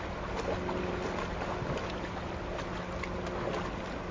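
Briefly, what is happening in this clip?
Shallow river running over a rocky bed.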